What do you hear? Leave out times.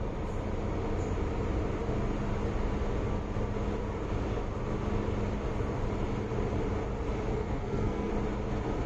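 Interior noise of an MTR Island Line M-Train, an ageing Metro-Cammell electric multiple unit, running between stations: a steady rumble with a steady low hum underneath.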